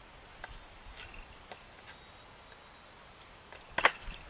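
Small rustles and clicks of jute twine being wound and tied around a wooden trellis pole, with one sharp knock about four seconds in, over a steady low rumble of wind on the microphone.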